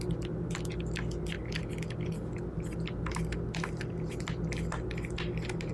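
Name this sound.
screwdriver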